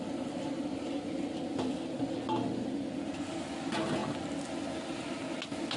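Metal spatula stirring crumbled boiled potatoes into spices in an iron kadhai, scraping and giving a few sharp knocks against the pan, over a steady hum.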